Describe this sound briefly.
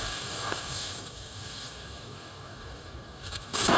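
A few sharp clicks of a lighter.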